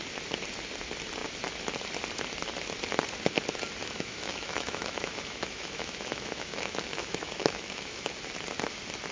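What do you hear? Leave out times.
Rain falling: an even hiss dotted with many close, individual drop impacts.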